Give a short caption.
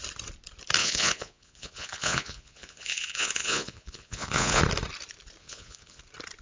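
Thin plastic wrapper of an individually wrapped sanitary pad being torn open and unfolded by hand, a string of irregular crinkling and tearing rustles.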